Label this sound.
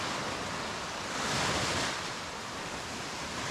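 ocean waves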